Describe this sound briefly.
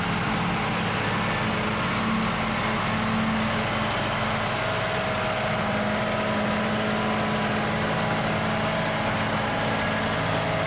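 John Deere 8R-series tractor six-cylinder diesel engines running steadily under load while pulling reversible ploughs through the soil.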